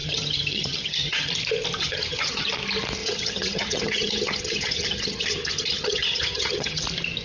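Armitage Shanks lever mixer tap running into a ceramic washbasin, water splashing steadily onto the bowl and into the drain, with a faint low steady hum underneath.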